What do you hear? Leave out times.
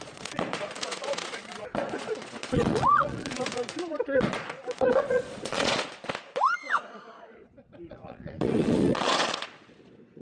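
Consumer New Year's Eve fireworks going off: a ground fountain and aerial effects, with a run of sharp bangs and crackles throughout.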